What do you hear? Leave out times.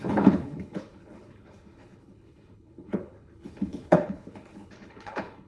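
Hard plastic trim clicking and knocking as the cabin filter housing cover under the windscreen is pushed back into place on an Audi S4.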